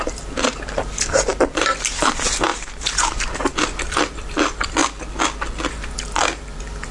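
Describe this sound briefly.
Close-miked eating of noodle soup: wet chewing and mouth clicks.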